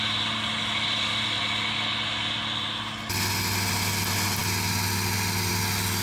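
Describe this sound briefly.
Self-propelled forage harvester running steadily as it chops maize.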